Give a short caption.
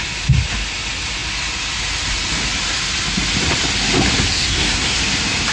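Commuter trains running along the elevated tracks, heard through the window glass as a steady hiss of train noise.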